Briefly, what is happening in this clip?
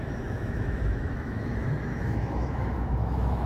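Gusty outflow wind from a rain shower rushing through trees.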